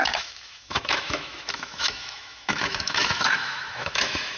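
A run of irregular sharp clicks and light clatters, as of small hard objects being handled.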